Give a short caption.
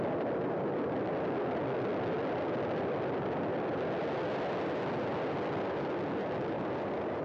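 Soyuz rocket engines, its four strap-on boosters and single core engine, firing at liftoff as the rocket climbs from the pad: a steady, dense roar of noise.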